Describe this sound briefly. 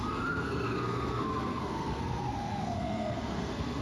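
Kenworth fire tender's diesel engine pulling hard as the truck moves off and passes close by.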